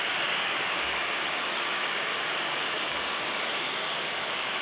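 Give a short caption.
Jet engines of a Transavia Boeing 737-800, CFM56-7B turbofans, running at low power as the airliner taxis along the runway.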